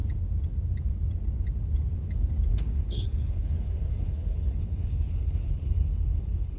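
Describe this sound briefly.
Car cabin noise while driving on wet city streets: a steady low rumble of engine and tyres.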